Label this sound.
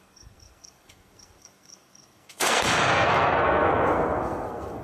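explosion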